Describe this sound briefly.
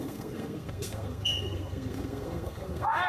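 Men calling out in long, loud, rising-and-falling shouts to bring racing pigeons down to the landing pole.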